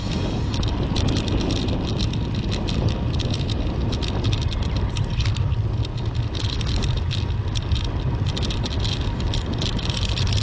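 Bicycle riding noise: wind rumbling on the microphone, with many small rattling clicks throughout.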